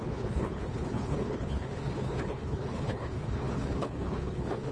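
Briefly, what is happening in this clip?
R42 subway train running on elevated track.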